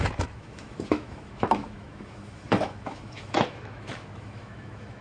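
Light knocks and clicks of handling: a quick cluster at the start, then single knocks every half second to a second, stopping near the end.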